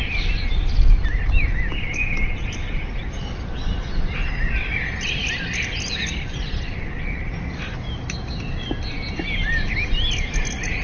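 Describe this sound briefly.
Many small birds chirping and calling throughout.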